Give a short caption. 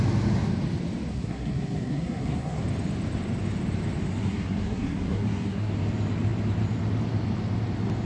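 Heavy truck with a lowboy trailer.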